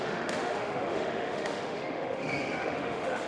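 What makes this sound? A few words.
badminton racket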